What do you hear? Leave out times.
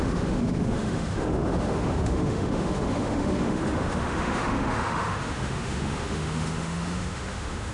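Thunderstorm.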